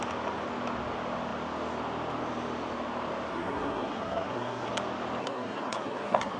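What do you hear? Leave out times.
Steady mechanical hum, with scattered light clicks and taps of hand tools working at the front of an engine where the timing chain is being tightened.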